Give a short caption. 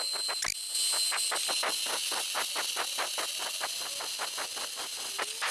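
Cordless drill running with an arrowhead tile bit grinding into hard porcelain tile: a steady high motor whine with a fast, even ticking as the bit chatters against the tile.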